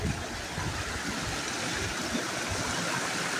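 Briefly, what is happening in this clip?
Shallow stream rushing and gurgling over rocks, a steady water noise.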